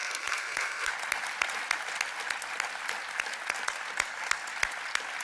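Audience applauding, with one nearby clapper's sharp claps standing out at a steady rate of about three a second.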